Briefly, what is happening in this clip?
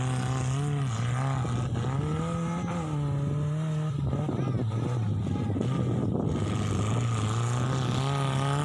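Off-road 4x4's engine revving up and down as it crosses dirt mounds, its pitch rising and falling with the throttle.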